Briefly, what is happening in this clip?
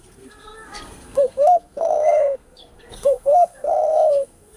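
Male spotted dove cooing in repeated phrases of short, rising-and-falling notes.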